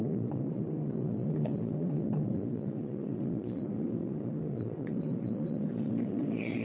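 Steady low wind and water noise on a small open boat, with a run of faint, short, high beeps, about two or three a second, through most of it. Near the end a brighter hiss with a high steady tone comes in.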